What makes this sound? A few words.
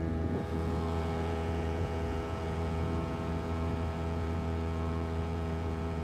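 boat motor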